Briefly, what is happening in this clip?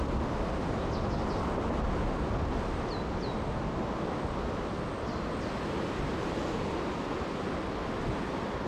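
Rain-swollen river running fast and muddy: a steady rush of flowing water, with wind rumbling on the microphone. A few brief high chirps come through at intervals.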